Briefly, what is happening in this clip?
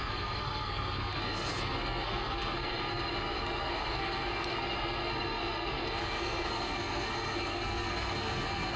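Engine sound of a radio-controlled model Peterbilt semi truck.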